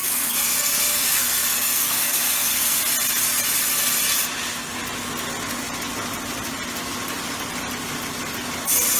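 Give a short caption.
A sawmill's saw runs with a steady machine hum and makes two cutting passes through a teak log.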